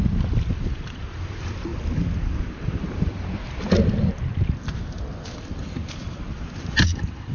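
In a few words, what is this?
wind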